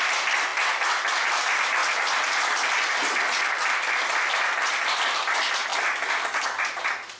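Audience applauding, a steady dense clapping that dies away near the end.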